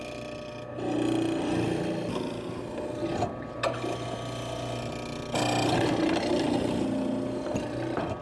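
Benchtop hollow-chisel mortiser running, its square chisel and auger boring mortises into an ash leg blank. The steady motor grows louder as the chisel plunges into the wood, twice, with a few sharp clicks.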